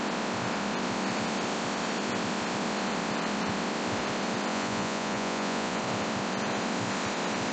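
Laminar flow hood's blower fan running: a steady rush of air noise with a low hum, and a few faint ticks over it.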